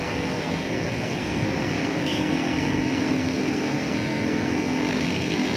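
Steady outdoor background noise: an even hiss with a low, steady hum under it, typical of distant traffic.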